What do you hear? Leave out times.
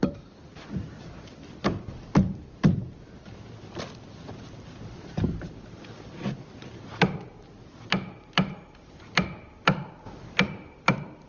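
Hammer blows on wood.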